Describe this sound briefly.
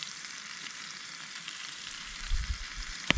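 Strip steak sizzling steadily in butter in a carbon steel cowboy pan on a grate over campfire coals.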